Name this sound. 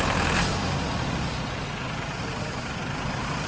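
tractor engine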